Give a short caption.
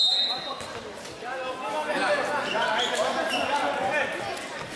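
A handball bouncing on a wooden sports-hall floor, several separate bounces ringing in the large hall.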